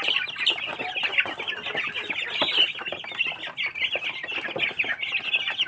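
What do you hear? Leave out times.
A flock of young Barred Plymouth Rock chickens chirping and clucking non-stop as they feed from troughs.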